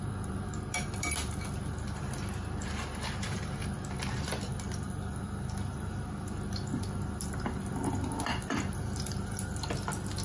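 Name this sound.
frying butter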